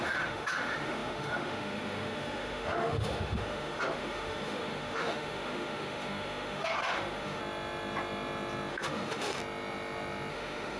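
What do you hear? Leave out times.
Scattered light clicks and knocks of a metal utensil against a tawa (griddle) while a rice-flour roti cooks.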